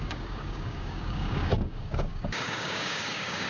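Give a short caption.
Sharp metallic clicks as flare cartridges are pushed by hand into a Ka-52 helicopter's countermeasures dispenser.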